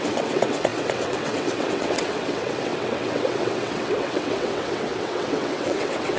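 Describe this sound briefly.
A stone flake sawing back and forth across a wooden arrow shaft to cut a notch.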